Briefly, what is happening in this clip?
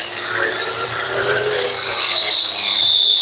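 Handheld angle grinder running steadily, its head scraping old paint and rust off a steel car suspension coil spring. The motor whine wavers slightly as the tool is pressed onto and moved along the coils, with a hissing scrape that swells and fades.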